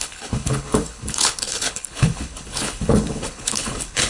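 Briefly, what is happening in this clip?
Thin plastic packaging bag crinkling and rustling, with sharp crackles, as a hand pulls a monitor's round stand base out of it.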